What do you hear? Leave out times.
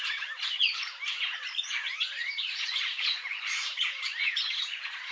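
Purple starling (Lamprotornis purpureus) singing: a dense, unbroken stream of harsh squawks, chatter and short whistled glides.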